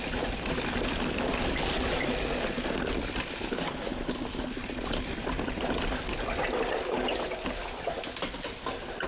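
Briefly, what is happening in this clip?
Mountain bike descending a rough dirt singletrack: a continuous rumble of tyres over dirt, roots and leaf litter, with frequent knocks and rattles from the bike over bumps.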